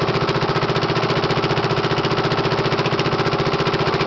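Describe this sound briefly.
Small boat's engine running steadily at cruising speed while under way, loud and unchanging throughout.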